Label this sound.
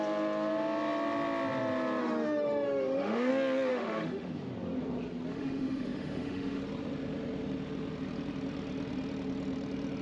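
motorcycle engine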